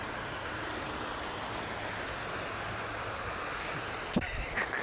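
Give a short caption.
Steady rush of falling water from a pond's spray fountain.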